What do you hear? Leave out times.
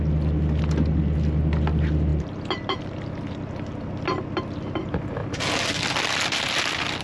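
Food preparation: cooked macaroni tipped from a plate into a metal pot and stirred with a metal spoon.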